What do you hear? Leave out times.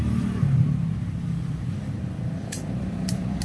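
Low rumble of passing road traffic that swells and fades several times, with scattered sharp clicks throughout.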